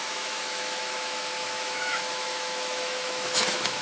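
Domestic cat making a faint short call about halfway through, then a brief, louder, noisy cry near the end, over a steady electrical hum.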